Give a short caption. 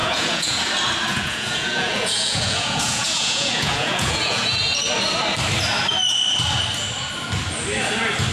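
A volleyball being struck and bouncing off a hard gym floor in repeated sharp knocks during play, with players' voices calling around it.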